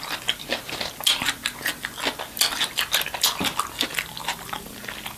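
A person chewing and smacking their lips close to the microphone while eating: wet mouth clicks and smacks at irregular intervals, the sharpest about a second in, midway, and around three and a half seconds in.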